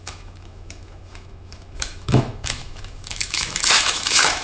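Foil wrapper of a trading-card pack crinkling and tearing as it is opened by hand. It starts quiet with a few small rustles, and the crinkling grows louder, strongest around two seconds in and again near the end.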